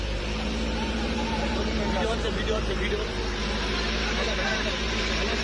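Small truck's diesel engine running steadily, with voices in the background.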